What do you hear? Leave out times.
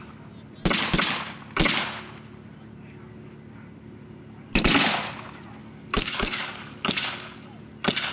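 Blank gunfire from WWII-era rifles and an automatic weapon.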